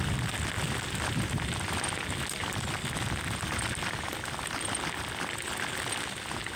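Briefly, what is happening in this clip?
Bicycle tyres rolling fast downhill over a gravel forest track: a continuous crunching crackle of grit under the wheels, with a few sharper ticks and knocks.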